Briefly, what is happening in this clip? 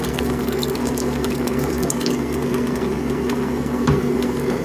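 Squid simmering in its sauce in a wok.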